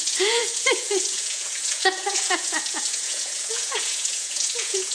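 Kitchen faucet running, the stream splashing over a bell pepper being rubbed clean by hand and into a stainless steel sink, with a steady hiss and short gurgling notes.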